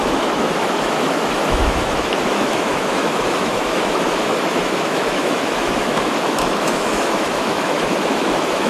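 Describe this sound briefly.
Ptarmigan Creek rushing: a steady, loud wash of flowing water, with a few brief low thumps.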